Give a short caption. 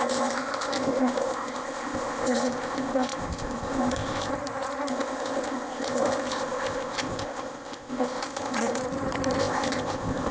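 Many honeybees buzzing as they fly around the hives close to the microphone, a steady hum with scattered small clicks.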